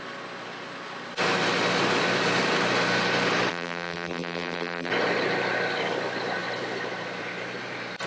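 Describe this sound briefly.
Peterson Slabber chainsaw mill running under load as its .404 chain saws lengthwise through a waterlogged sinker log, a steady engine and chain-cutting noise.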